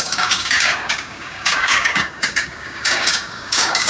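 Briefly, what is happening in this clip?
Marbles rolling down the plastic rails of a GraviTrax marble run, with frequent light clicks and clatters as they pass through its switches and splitters and drop into the catcher.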